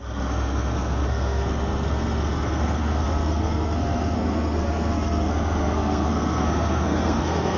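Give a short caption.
Class 43 High Speed Train diesel power car running as the train moves past.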